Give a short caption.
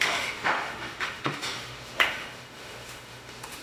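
Metal spoons and chopsticks clinking and scraping against stone soup pots and stainless-steel rice bowls.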